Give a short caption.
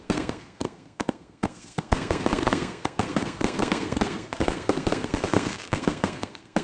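Funke Yggdrasil 100-shot fireworks battery firing.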